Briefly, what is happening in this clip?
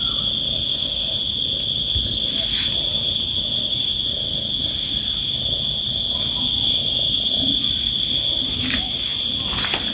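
Crickets trilling steadily at one high pitch.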